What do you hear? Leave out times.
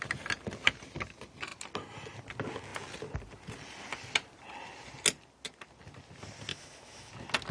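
Wrench clicking and rattling against the side mirror's mounting nuts as they are tightened: a run of irregular sharp metallic clicks.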